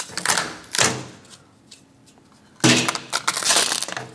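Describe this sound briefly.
Rubber turntable mat being worked loose and peeled up off the metal platter.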